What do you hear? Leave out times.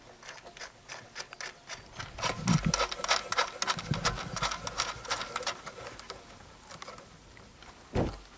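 Hands working on a metal tractor cab roof while fitting an LED beacon and its wiring.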